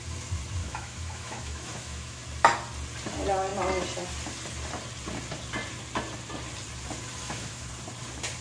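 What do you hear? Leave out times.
Okra being stirred into sautéing ground meat in a pot with a long-handled spoon.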